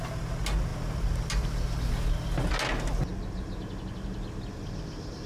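Engine of an aerial work platform running with a steady low hum, with a few sharp metallic clanks and one louder knock as a person climbs into its metal basket.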